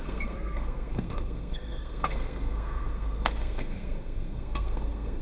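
Badminton rackets striking a shuttlecock in a rally, a sharp crack about every second, with short squeaks of court shoes on the mat between the hits.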